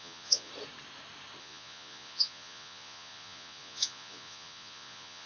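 Three sharp computer mouse clicks, about two seconds apart, over near-silent room tone.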